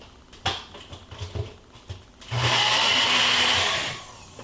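Single-serve cup blender running briefly, about a second and a half, whizzing a protein shake, after a few knocks at the counter.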